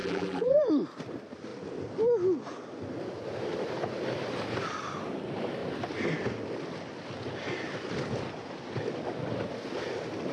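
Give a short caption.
Whitewater rushing and splashing around a kayak running a rapid, with water and wind buffeting the boat-mounted camera's microphone.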